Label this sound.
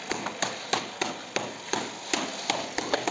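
tile tapping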